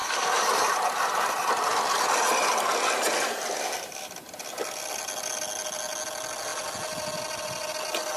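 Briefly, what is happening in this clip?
1/10-scale RC crawler on an RC4WD chassis and drivetrain driving over gritty rock: its tyres crunch and scrabble over loose grit.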